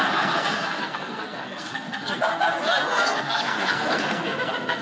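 Audience laughing: a full round of laughter that thins after about two seconds into scattered chuckles.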